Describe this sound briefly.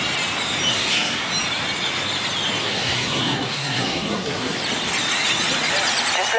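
A dense, steady chorus of many short high-pitched squeaks and chirps over a background hiss, going on without a break.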